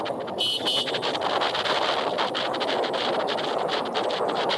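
Wind buffeting the microphone of a moving vehicle on a road: a steady rushing noise with the vehicle's running noise beneath it. A short high tone sounds about half a second in.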